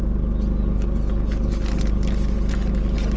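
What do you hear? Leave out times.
A steady low machine hum runs underneath, with scattered light clicks and taps as tools and a plastic bag of wire are handled on a workbench.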